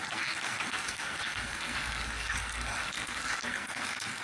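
Steady rain falling, a soft even hiss with scattered drops ticking close by.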